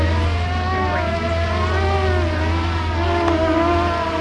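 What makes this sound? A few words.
drone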